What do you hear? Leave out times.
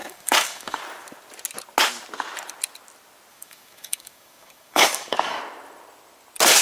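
Gunshots on an outdoor range.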